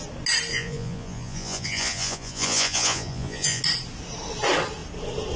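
Steel spoons clinking against small glass bowls and scraping through sticky, syrup-coated pieces of candied watermelon rind as food colour is stirred in. A sharp clink about half a second in is the loudest, with two more quick clinks near the middle and softer scrapes between.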